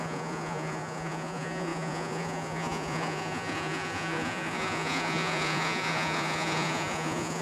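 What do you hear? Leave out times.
WEISS WBL290F metal lathe running with its spindle turning and the tool cutting metal.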